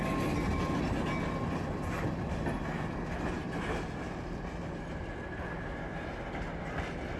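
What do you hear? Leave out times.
EMD SW9 switcher locomotive with a 12-cylinder 567B diesel engine passing close by and pulling away.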